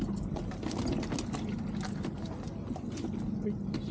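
Irregular clicks and knocks, several a second, with the sharpest ones in the first second and a half, over a steady low hum.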